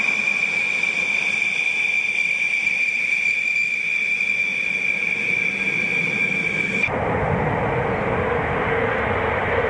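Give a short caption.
Military jet aircraft engine noise, cut together from several pieces of footage.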